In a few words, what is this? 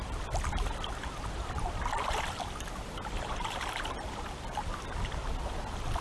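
water lapping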